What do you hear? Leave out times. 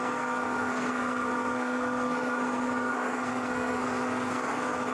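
Seibu New 101 series electric train running, heard from inside the front motor car's cab: a loud, steady whine from its traction motors, holding one pitch at a constant speed, over the rumble of the wheels on the track.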